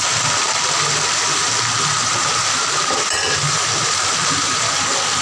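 Chopped vegetables sizzling steadily as they sauté in oil in an aluminium kadai. A stirring spoon scrapes sharply against the pan about three seconds in and again near the end.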